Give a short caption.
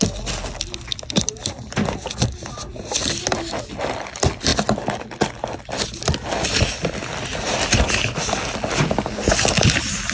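Clear plastic shrink wrap on a picture frame being picked at, crinkled and torn off by hand: irregular sharp crackles and tearing, with scraping of fingers on the film.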